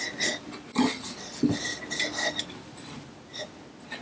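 Small tray-top side table being pushed back by hand, with light scrapes, taps and handling sounds and a sharper knock about a second in.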